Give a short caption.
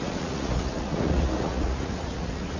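Thunderstorm: rolling thunder over steady rain.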